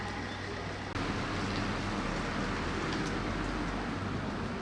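Steady street background noise with a low engine rumble from motor traffic. It gets a step louder about a second in, then cuts off suddenly near the end, leaving only a faint hush.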